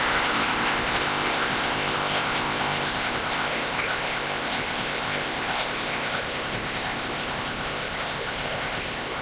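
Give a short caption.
Steady rain falling: an even, unbroken hiss.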